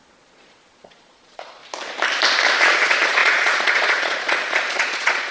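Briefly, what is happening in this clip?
Audience applauding.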